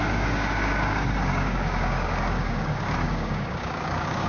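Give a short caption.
Zetor Forterra 140 HSX tractor's diesel engine running under load as it tows a log-laden forestry trailer.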